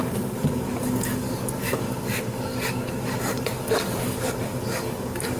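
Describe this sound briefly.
Kittens moving and scrabbling close to the microphone: scattered small clicks and scratchy rustles over a steady low hum.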